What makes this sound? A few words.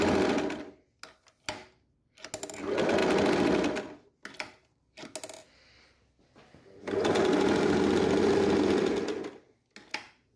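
sewing machine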